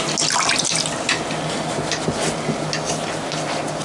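A damp cleaning sponge dabbing and scrubbing a hiking shoe, giving scattered small wet clicks and drip-like ticks over a low steady hum.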